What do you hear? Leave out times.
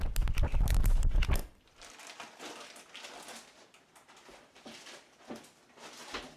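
Plastic packaging rustling and crinkling with scattered knocks as tortillas and a bag of shredded cheese are handled.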